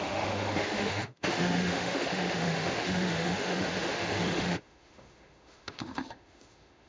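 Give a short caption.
Electric mini food chopper grinding hazelnuts and powdered sugar toward a paste.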